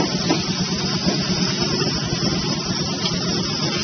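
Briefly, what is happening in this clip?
A motor running steadily.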